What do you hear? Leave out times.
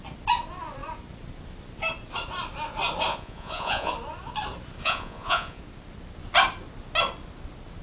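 Miniature pinscher "talking": bouts of wavering, whiny vocalizations with short sharp yips in between, several times over. These are attention-seeking calls aimed at waking a sleeping chihuahua.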